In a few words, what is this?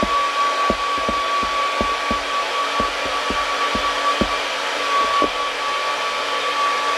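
hair dryer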